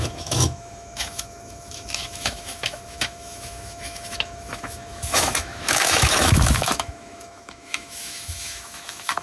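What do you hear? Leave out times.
Plastic Lego pieces being handled: small clicks and rattles of bricks, with bursts of plastic rustling and crinkling.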